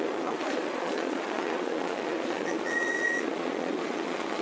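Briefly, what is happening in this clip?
Miniature park railway train running along its track: a steady rolling rumble of small steel wheels on rail.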